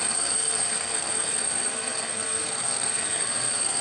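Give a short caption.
Steady rushing noise with a high, even whine on top, typical of aircraft turbine machinery running.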